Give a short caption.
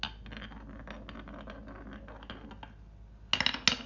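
Glass marble rolling along a wavy groove in a wooden marble run track.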